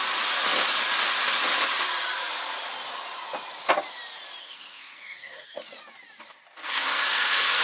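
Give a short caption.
Handheld electric drill boring holes through a wooden board. Over and over, the motor's high whine rises to speed as the trigger is squeezed, the bit grinds through the wood, and the pitch falls away as the trigger is let go, with a few sharp clicks in between.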